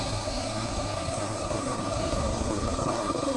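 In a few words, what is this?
vacuum pump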